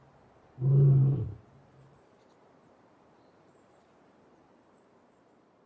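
Lion roaring: one loud, deep call about half a second in, the tail of an earlier call just fading at the start, then only a faint hiss.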